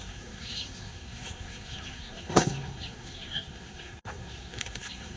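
Birds chirping in the background, with one sudden loud knock about two seconds in that rings briefly.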